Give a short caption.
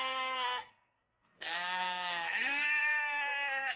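Sheep bleating over and over.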